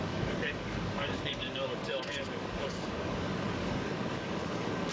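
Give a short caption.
Steady flight-deck noise of a Boeing 757-200ER taxiing after landing: engines at taxi power with cockpit air and equipment noise.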